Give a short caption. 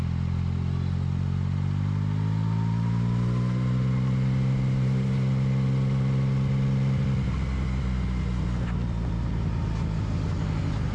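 Yamaha MT-09's inline three-cylinder engine through an Akrapovic exhaust, under way in traffic.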